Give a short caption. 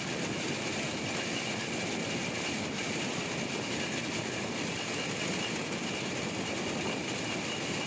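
Motorised rail inspection car running steadily along the track: a constant rush of running noise from the car and its wheels on the rails, with a steady high whine over it.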